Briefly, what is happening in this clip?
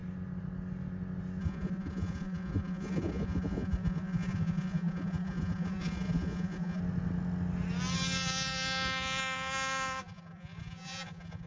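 Race snowmobile's two-stroke engine being ridden hard.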